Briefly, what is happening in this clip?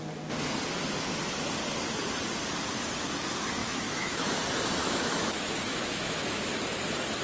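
Waterfall cascading down steep rock: a steady, even rush of water whose level shifts slightly a few times.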